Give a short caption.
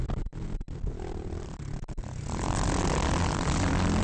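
Quad bike (ATV) engine running hard on a dirt track, its revs rising and falling with the throttle, over a loud rushing noise from wind and terrain. The sound is loud throughout.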